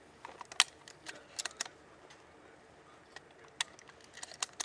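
Shells being thumbed into a pump-action shotgun's tube magazine: a scattering of short, sharp metallic clicks, the loudest a little under a second in.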